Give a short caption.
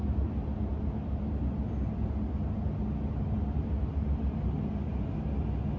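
CNR Changchun-built MTR C-Stock electric multiple unit pulling out of the station and running away along the platform: a steady low rumble of traction motors and wheels with a low hum.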